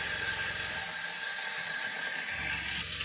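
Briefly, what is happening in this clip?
RV bathroom faucet running on the cold side into the sink, pushing pink RV antifreeze through the cold line during winterizing, with a low hum underneath.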